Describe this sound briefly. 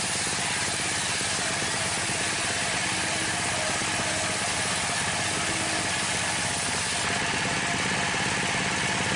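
Dompeng (Dongfeng) single-cylinder diesel engine running steadily under load, driving a homemade table circular saw through large timber planks. The saw's cutting noise brightens the sound in two long stretches.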